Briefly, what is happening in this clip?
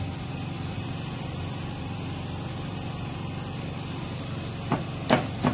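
A wire whisk beating cake batter in a mixing bowl over a steady hiss.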